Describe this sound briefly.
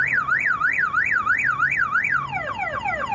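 SPY 5000m car alarm siren sounding and cycling through its tones.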